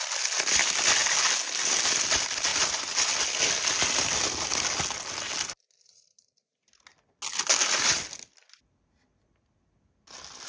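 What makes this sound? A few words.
plastic wrap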